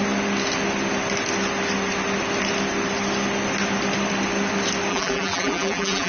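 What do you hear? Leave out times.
Soft crinkles, taps and clicks of packaging being handled as a box of colour pencils is opened.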